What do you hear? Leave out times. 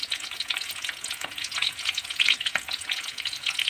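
Milkfish frying in shallow hot oil in a metal wok: steady sizzling with many small crackles and pops throughout. The fish is nearly done, browned and its moisture mostly cooked off.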